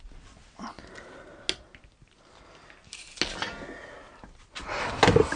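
Gloved hands working a new piston down into its bore in a brake caliper: handling noises with a sharp click, then scraping and rubbing against the caliper body, loudest about four and a half seconds in.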